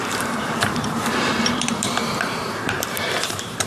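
A few sharp metal clicks and taps as a steel Allen key works at and comes out of the stuck bottom plug of an Ingersoll Rand Thunder Gun 1/2-inch air impact wrench. A faint low hum runs under the first couple of seconds.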